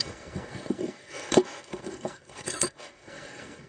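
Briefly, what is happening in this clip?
Hand tools and steel parts clinking and knocking irregularly, some strikes ringing briefly, with short pauses, during hands-on work at a trailer's disc-brake axle.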